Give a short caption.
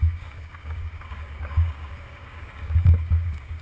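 Wind buffeting the microphone of a camera on a moving motorcycle.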